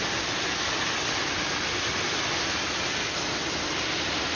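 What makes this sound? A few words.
steam locomotive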